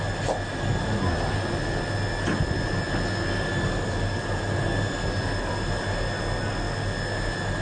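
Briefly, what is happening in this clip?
Steady electrical hum with a thin high whine from an open elevator control cabinet, with a few sharp clicks scattered through it as the panel is worked on.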